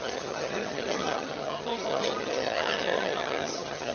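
Chatter of several people talking over one another in a large hall.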